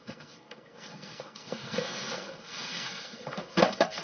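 Handling noises while searching for a dropped small toy accessory: rustling and shuffling, with a couple of sharp knocks near the end.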